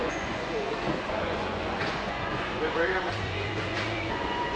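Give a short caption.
Steady rumble and hum of a large plant warehouse.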